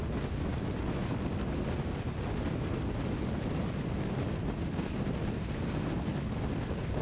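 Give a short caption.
Steady road and wind noise from a car driving along a highway, a constant low rush with wind buffeting the microphone.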